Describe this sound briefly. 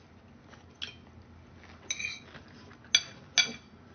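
A metal spoon clinking and scraping against a ceramic bowl as fried rice is scooped up, about a dozen irregular clinks. It opens with a brief hummed 'mm' that rises and falls in pitch, the loudest sound.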